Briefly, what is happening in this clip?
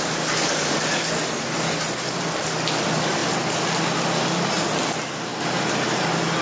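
Diesel-hauled passenger train pulling slowly out of the station: a steady low engine hum and the rolling noise of the carriages, over the general noise of a crowded platform.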